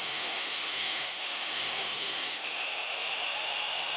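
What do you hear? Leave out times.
A homemade bridge cut-off saw's spinning disc cutting through a piece of steel square at 90 degrees.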